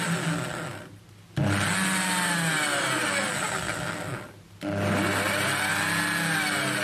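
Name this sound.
electric drill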